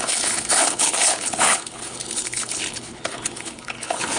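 Cardboard packaging and tape being pulled and handled: dense crinkling and scraping for the first couple of seconds, then lighter rustles and small clicks.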